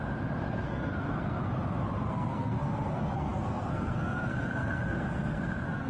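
An emergency-vehicle siren wailing, its pitch sliding slowly down, back up and down again, over a steady background rumble.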